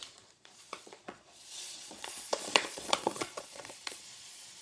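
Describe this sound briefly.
Kitchen prep sounds: granulated sugar poured from a stainless steel measuring cup into a mixing bowl, with the paper sugar bag rustling.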